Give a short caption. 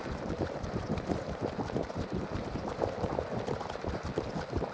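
Footsteps crunching on a thin layer of snow at a walking pace, with a continuous crackle of many small clicks.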